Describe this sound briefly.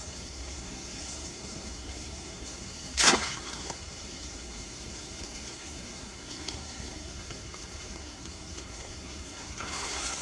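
Water sloshing and trickling.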